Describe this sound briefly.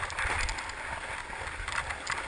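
Fat-tyre mountain bike riding over snow, rocks and leaf litter: the tyres roll with a steady hiss, the bike rattles with frequent small clicks and knocks, and low thumps come as it rides over bumps.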